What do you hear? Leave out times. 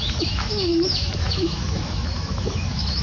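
Birds chirping rapidly and repeatedly outdoors, with a few short low calls mixed in, over a steady low rumble.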